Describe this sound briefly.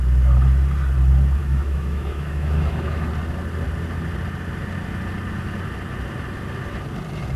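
Toyota Land Cruiser HZJ78 troopy driving on a rough dirt road.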